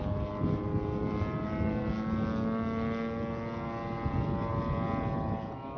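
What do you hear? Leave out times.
3W 70cc two-stroke petrol engine of a 1/5 scale model SBD Dauntless in flight, driving the propeller steadily.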